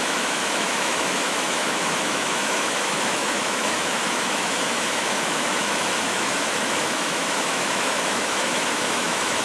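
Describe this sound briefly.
Waterfall rushing down a narrow rock chute, a steady full rush of water.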